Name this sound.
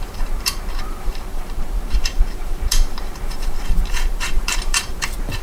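metal parts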